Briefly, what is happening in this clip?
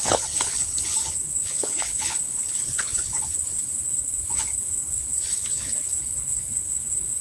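Steady high-pitched insect chorus with a fast pulsing trill on top.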